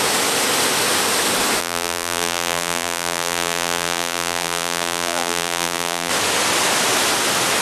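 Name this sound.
waterfall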